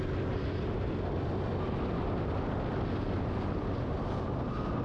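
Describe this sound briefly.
TVS Jupiter scooter's engine running steadily under way, with road and wind noise and traffic around it.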